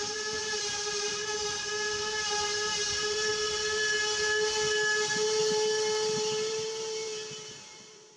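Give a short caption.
Pesa SA134 diesel railcar braking as it pulls into the station: a steady high whine over a hiss, rising slightly in pitch and growing louder as it comes close.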